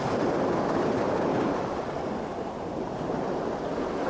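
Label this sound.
sea waves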